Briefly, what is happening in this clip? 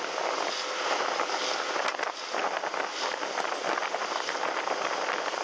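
Steady rushing noise of riding a Yamaha motor scooter at about 40 km/h: wind and road noise mixed with the scooter's engine, with a few faint clicks.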